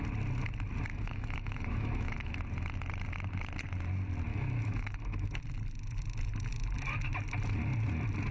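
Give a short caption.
Dirt bike engine running under throttle on a rough trail, revving up and dropping back again and again.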